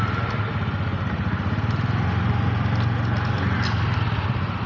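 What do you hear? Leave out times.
Motor scooter engine running steadily at a low idle.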